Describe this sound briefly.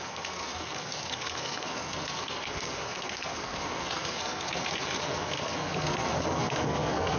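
Heavy rain falling.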